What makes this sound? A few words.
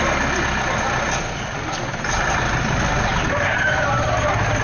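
bus engine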